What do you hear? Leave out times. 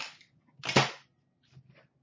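Cardboard shipping case being handled and opened by hand: a string of short, sharp rips, scrapes and knocks of the tape and flaps, some louder than others.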